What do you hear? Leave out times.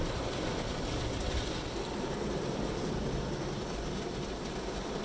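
Automatic car wash heard from inside the car: rotating cloth brushes scrubbing across the windshield and body while water sprays on the glass and the wash machinery runs.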